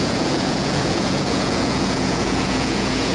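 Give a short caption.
Cummins ISX15 inline-six diesel engine running steadily at a constant speed during a test run.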